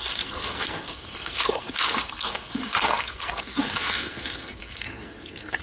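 Shallow ditch water sloshing and trickling as a long-handled landing net is swept through it and lifted out, with irregular sharp splashes.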